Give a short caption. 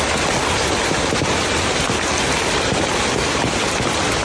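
Steady rain falling on wet ground and foliage.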